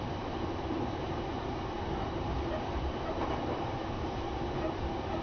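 Cabin running noise of a JR East E233-0 series electric train: a steady rumble of wheels on rail with a faint steady hum.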